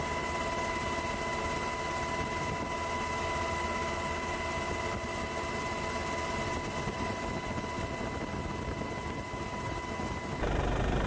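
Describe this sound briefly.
Steady helicopter noise heard from aboard during aerial filming.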